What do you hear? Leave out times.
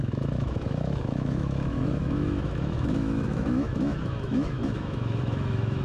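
KTM 250 off-road dirt bike engine running hard.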